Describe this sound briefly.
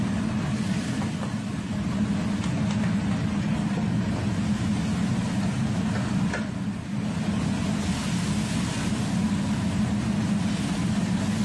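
Steady low roar of a commercial kitchen wok station under a large wok of simmering stew, with a metal ladle scraping in the wok now and then.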